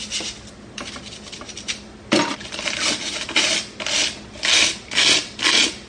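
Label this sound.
scrubbing brush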